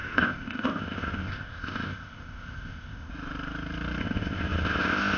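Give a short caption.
Dirt bike engine revving up and down through the gears as it is ridden over a bumpy dirt track, with wind rumble on the helmet-mounted microphone and clatter over the bumps.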